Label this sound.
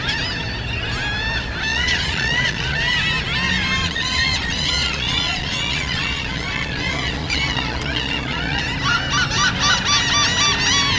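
bird flock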